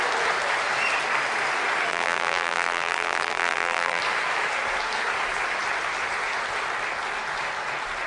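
Audience applauding steadily, then fading away over the last few seconds.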